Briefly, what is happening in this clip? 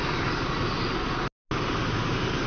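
Steady outdoor rumble and noise, broken by three short cuts. In the last part a Sikorsky S-76D helicopter approaching in the air gives a distant, low, steady hum from its rotor and turbines.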